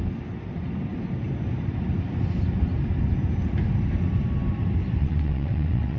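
Steady low rumbling outdoor background noise, with one sharp click right at the start.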